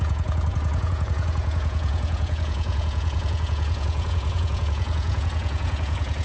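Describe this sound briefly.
Yamaha TRX850 parallel-twin motorcycle engine idling steadily through its chrome silencer.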